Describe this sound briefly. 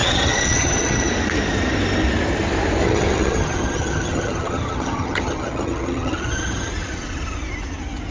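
Electric motor and gearbox of a radio-controlled scale off-road truck whining, the pitch rising and falling again and again as it speeds up and slows down.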